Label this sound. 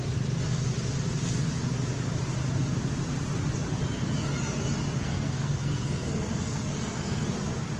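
traffic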